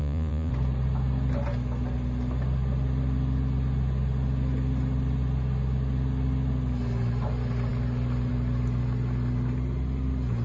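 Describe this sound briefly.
Kubota KX015-4 mini excavator's three-cylinder diesel engine running steadily as the machine works its boom and arm, the engine note shifting slightly a couple of times. A few short metallic clanks come through over the engine.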